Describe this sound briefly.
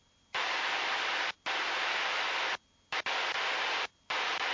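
Even hiss of a Cessna's in-flight cabin noise heard through the headset intercom, cutting off abruptly to near silence several times as the intercom squelch gates it.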